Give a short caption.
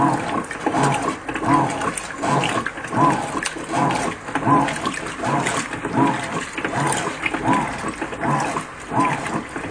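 Electrolux Ecologic LEC12 top-load washing machine agitating a wash load: the agitator swings back and forth in a quick, even rhythm, each stroke a short rising-and-falling motor whir, over water sloshing and splashing in the tub.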